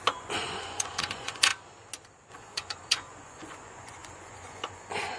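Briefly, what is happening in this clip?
Socket ratchet clicking in short, irregular strokes as the alternator bolt is tightened to tension the drive belt.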